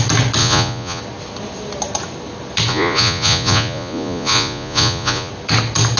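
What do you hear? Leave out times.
Typing on a computer keyboard.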